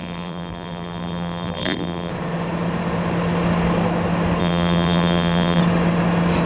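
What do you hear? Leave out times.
Engine of a heavy diesel service truck running steadily with a constant hum.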